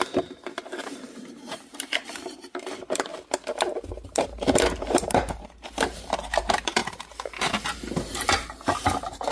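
Clear plastic display case being handled and opened: adhesive tape peeled off the plastic, then the rigid case and its plastic tray crackling and clicking in irregular bursts.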